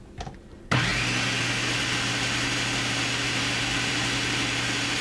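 Food processor switched on about half a second in, its motor running steadily as it purees cauliflower mash. It cuts off near the end, the pitch falling as the blade spins down.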